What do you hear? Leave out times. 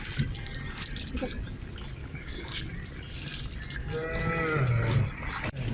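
Dry twigs clicking and snapping as they are handled and pushed under a small wood fire.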